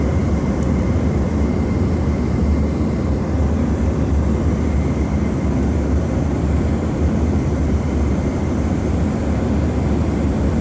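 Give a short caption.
Turboprop airliner's engines and propellers running steadily, heard from inside the cabin: a constant deep drone with a faint high whine over it.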